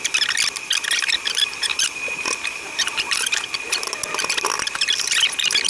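Gritty scraping and crackling of foundry green sand being pressed, packed and smoothed by hand in a steel molding flask, a rapid run of small rasps with no pause.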